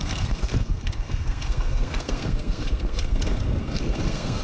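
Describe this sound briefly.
Mountain bike riding fast down a dirt trail: a steady rumble of tyres over dirt and gravel and wind buffeting the camera microphone, with many sharp clicks and rattles from the bike over bumps.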